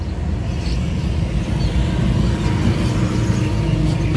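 Steady low rumble of a running motor vehicle engine, which grows louder with a stronger engine note near the end.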